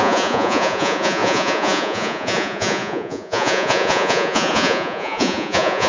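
Reball markers firing in rapid, overlapping volleys, a dense run of sharp pops and ball impacts on the inflatable bunkers, echoing in a large hall. There is a brief lull a little past halfway before the shots pick up again.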